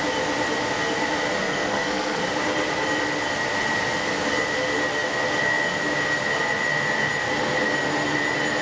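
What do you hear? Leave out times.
Loud, steady drone of chemical-plant process machinery: an even roar with several constant whining tones on top, the strongest a high whine.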